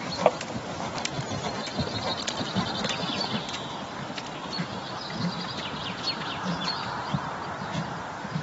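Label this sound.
horse hoofbeats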